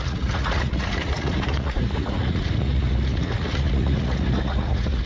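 Downhill mountain bike descending a dirt trail at speed: wind buffeting the microphone over the rolling noise of knobby tyres on dirt, with a constant patter of small knocks and rattles from the bike over rough ground.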